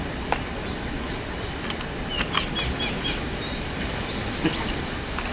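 A bird chirping a short run of about five quick high notes a little past the middle, with one more note a second later, over steady outdoor background noise.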